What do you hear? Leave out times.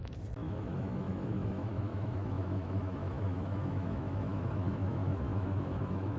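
Steady engine and tyre noise inside a car's cabin at motorway speed, with a strong low hum.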